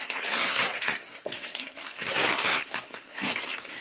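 Crinkling and rustling of a plastic mailing bag being pulled open by hand, in uneven surges with the loudest rustle a little past halfway.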